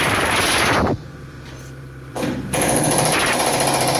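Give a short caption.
Chipping hammer breaking hardened concrete out of a steel transit mixer drum, in three long bursts with short pauses between.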